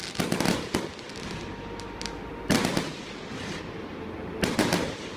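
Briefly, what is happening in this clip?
Fireworks display.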